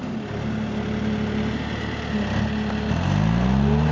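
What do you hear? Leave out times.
Bobcat skid-steer loader's diesel engine working in the snow.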